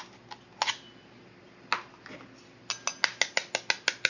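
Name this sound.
fork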